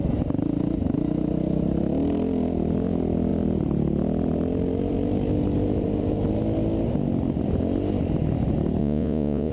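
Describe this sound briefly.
Enduro dirt bike engine running while riding a dirt track, revving up and down with the throttle, heard from a helmet-mounted camera.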